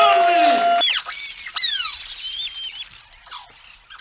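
A held voice-like note that cuts off suddenly about a second in, followed by a run of high-pitched squeaky cries, each rising and then falling in pitch, fading toward the end.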